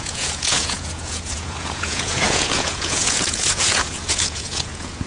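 Dry crackling and rustling of forest-floor litter, with one sharp snap just under a second in and a busier run of crackles in the second half.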